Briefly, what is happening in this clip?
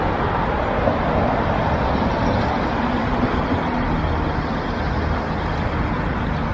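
Street traffic noise: road vehicles, buses among them, running past in a steady wash of sound.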